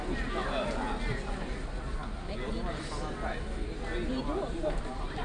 Taipei city, Taiwan - Railway platform
Taipei Main Station, Railway platform, Binaural recordings
Běipíng West Rd, 3號台北車站旅遊服務中心, 24 June 2012